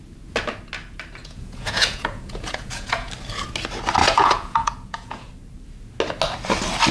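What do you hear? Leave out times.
Cardboard packaging being handled while parts are unpacked.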